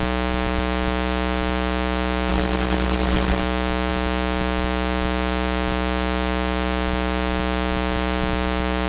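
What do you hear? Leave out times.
Steady electrical hum with many overtones, unchanging throughout, with a few faint clicks.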